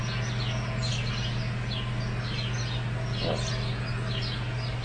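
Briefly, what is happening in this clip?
Small birds chirping over and over in short, quick, falling chirps, over a steady low electrical hum.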